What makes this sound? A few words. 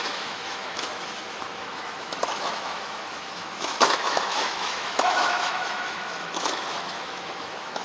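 tennis ball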